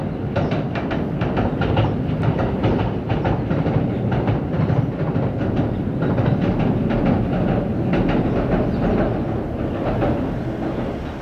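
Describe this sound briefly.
JR West 227 series electric train crossing a steel truss railway bridge: a steady rumble with repeated wheel clacks.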